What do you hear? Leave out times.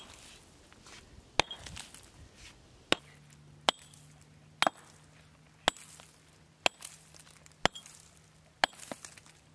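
Steel stone hammer and quarry pick striking a stone block, chipping and facing its surface.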